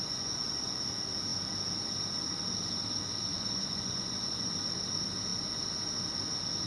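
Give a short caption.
Steady night chorus of crickets: a continuous high-pitched trill that never breaks, with no fireworks bangs heard.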